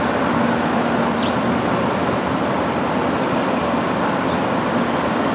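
Steady outdoor rush of wind and distant traffic with a low hum underneath. Two faint, short high chirps, about a second in and near the end.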